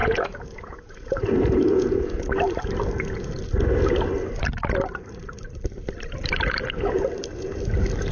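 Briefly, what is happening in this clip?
Seawater sloshing and gurgling around a camera at or under the surface, with irregular splashes, bubbling and small clicks and knocks coming and going.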